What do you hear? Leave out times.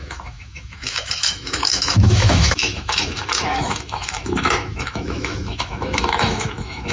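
Long-haired dachshund eating from its bowl.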